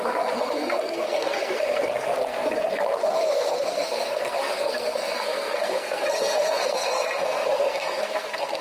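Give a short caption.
Steady rushing, muffled water noise of an underwater recording, with no clear single events.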